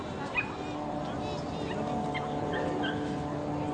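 A dog barking a few short times, the loudest about half a second in, over background chatter and a steady hum.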